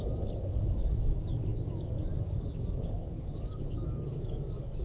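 Many small birds chirping and twittering continuously over a steady low outdoor rumble.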